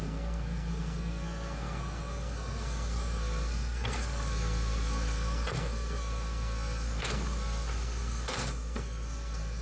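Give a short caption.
Excavator engine running steadily, its pitch shifting now and then as it works.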